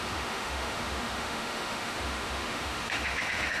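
Steady low room hiss, then near the end a quick run of about ten light clicks and taps from a spoon and small plastic food containers being handled while toppings go onto a bowl of chili.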